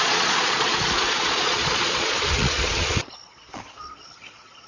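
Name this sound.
outdoor ambience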